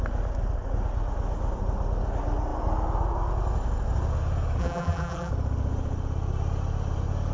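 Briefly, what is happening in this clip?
Harley-Davidson Electra Glide Ultra Limited's V-twin engine running under way, with wind and road noise.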